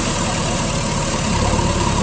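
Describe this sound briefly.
Truck engine running at idle.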